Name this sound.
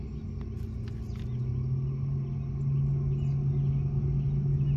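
vehicle engine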